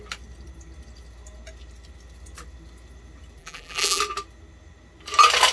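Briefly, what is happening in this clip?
A shaken cocktail strained from a metal shaker tin into a glass over ice: a quiet pour with a few faint ticks.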